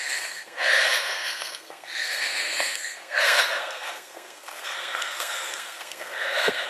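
A person breathing close to the microphone while walking, about seven breaths at roughly one a second, each a short airy rush.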